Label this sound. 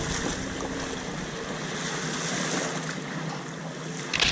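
wind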